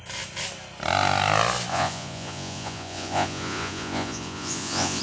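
A person's long, drawn-out shout, loud and wavering, starting about a second in, with softer wavering vocal sounds after it. Sharp clicks recur throughout, and high bird chirps begin near the end.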